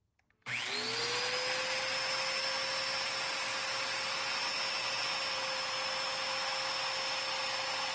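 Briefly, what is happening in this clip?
Festool Domino joiner running while cutting mortises.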